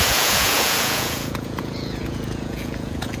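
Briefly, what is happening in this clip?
Water rushing and splashing through the gaps in wooden canal lock gates.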